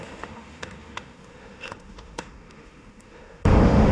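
Fat-tire mountain bike rolling down a damp dirt road: a low rumble of tyres with scattered small ticks and crackles of grit. About three and a half seconds in the sound cuts abruptly to much louder rumbling wind and road noise with a steady low hum.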